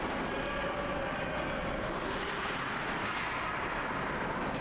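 Steady din of spectators in an ice hockey arena, a mass of voices with no single word standing out.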